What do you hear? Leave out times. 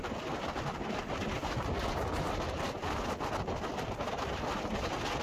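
Strong hurricane wind blowing across the microphone: a loud, steady rush of noise with no break.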